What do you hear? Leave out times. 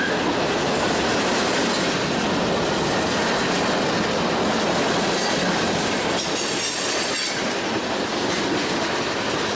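CSX manifest freight train's covered hoppers and tank cars rolling past close by: a steady loud rumble of steel wheels on rail with clatter over the rail joints, and brief high wheel squeals a few times.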